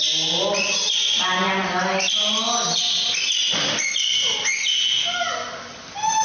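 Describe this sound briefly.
Baby monkeys squealing in many short, high-pitched calls, one after another.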